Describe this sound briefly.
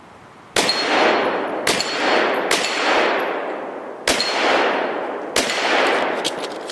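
Pistol shots fired live through a barricade port.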